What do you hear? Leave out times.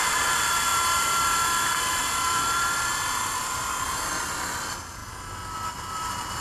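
Wltoys V912 fixed-pitch RC helicopter in flight.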